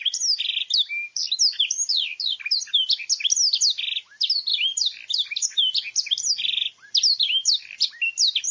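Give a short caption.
Young domestic canary singing: a long, unbroken run of fast trills and quick rising and falling whistled notes.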